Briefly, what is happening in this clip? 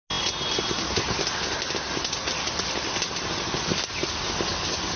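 Steady hiss of outdoor background noise with scattered small clicks and taps.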